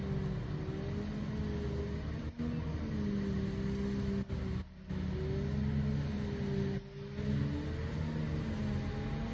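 Claas 960 forage harvester chopping triticale and blowing it into a trailer, with the towing semi truck's engine running alongside: a steady, loud engine drone whose pitch wavers slowly as the load changes, with a few brief drops in level.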